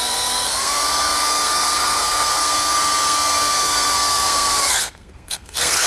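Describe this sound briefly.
Milwaukee cordless drill with a large bit drilling corner holes through an RV compartment door.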